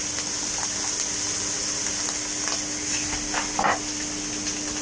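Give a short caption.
Fish, sweet corn and rice frying quietly in a pan.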